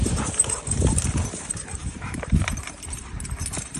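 Two Dogo Argentino dogs at play, with irregular soft thuds of feet on dry, grassy ground.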